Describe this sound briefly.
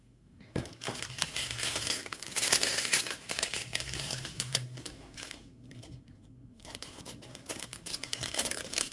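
Small plastic bags of diamond-painting drills crinkling as they are handled and sorted, in irregular bursts with short pauses between.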